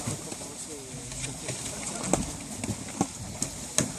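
Water gushing and splashing out of the end of a wide fish-stocking hose into a pond, with irregular knocks and gurgles as the outflow surges.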